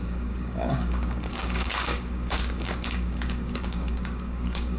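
Plastic snack packet crinkling as it is handled, with a cluster of crackles about two seconds in.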